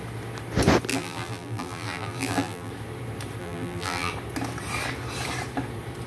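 Metal slotted spoon stirring a thick rice-and-jaggery pudding in a stainless steel pot, with wet squelches and repeated scrapes and clinks against the pot, and one louder knock about a second in. A low steady hum runs underneath.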